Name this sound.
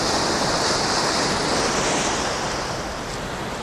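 waterfall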